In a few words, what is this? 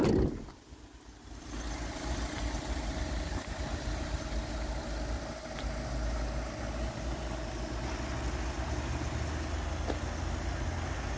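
van door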